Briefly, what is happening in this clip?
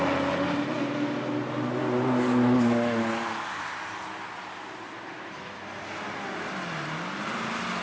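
Car engines driven hard on a race track, revving up and down through the gears as the cars pass by, with a sharp drop in pitch as one goes past and a sudden drop at a gear change. Tyres squeal now and then.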